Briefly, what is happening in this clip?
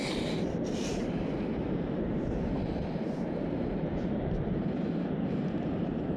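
Steady rushing wind noise on the microphone.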